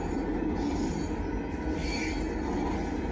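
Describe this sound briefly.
Union Pacific freight train of autorack cars rolling past at a road crossing: a steady rumble of wheels on rail.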